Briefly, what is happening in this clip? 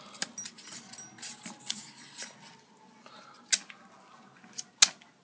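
A very sharp knife blade slicing through a strip of paper: a handful of crisp snicks as the edge cuts through, with faint paper rustling between them.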